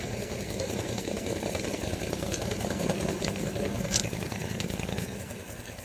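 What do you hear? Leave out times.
ATV engine running at a steady idle close by, with a few faint clicks.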